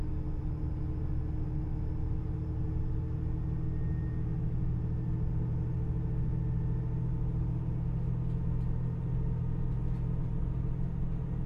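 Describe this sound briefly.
Cabin sound of a KiHa 110 diesel railcar running at speed.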